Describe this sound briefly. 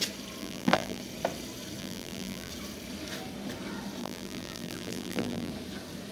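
Occasional knocks and clatters of old wooden planks and a wooden pole being handled and leaned against a wall.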